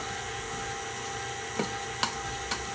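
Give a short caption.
KitchenAid tilt-head stand mixer running steadily with its motor whirring as it beats butter and sugar.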